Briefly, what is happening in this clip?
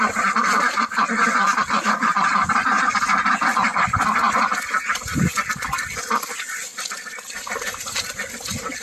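A flock of domestic ducks quacking and chattering excitedly at feeding time.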